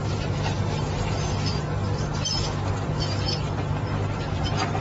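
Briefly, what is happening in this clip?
A few faint, light clinks of a knife against a plate as a ripe avocado is cut and peeled, over a steady low hum.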